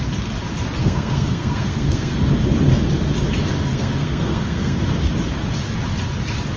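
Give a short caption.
Rain falling on a car's roof and windshield, heard from inside the car, with many separate drop hits.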